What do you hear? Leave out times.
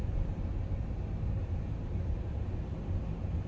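Road and engine noise inside the cabin of a Nissan NV350 van on the move: a steady low rumble.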